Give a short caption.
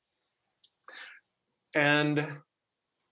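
Speech only.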